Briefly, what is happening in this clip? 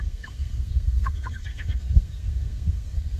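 Young meat chickens peeping and chirping in many short, scattered calls over a low rumble.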